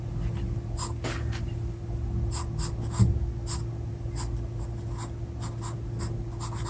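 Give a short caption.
Pencil sketching on paper: faint, quick scratching strokes, in runs of short lines, over a steady low hum.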